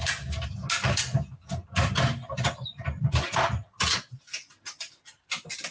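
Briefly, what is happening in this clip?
Hand-cranked die-cutting machine rolling a metal die and card through its plates.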